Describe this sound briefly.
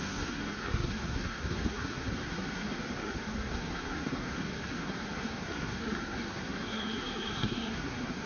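Steady low background hum with a faint even hiss, without distinct events: room tone.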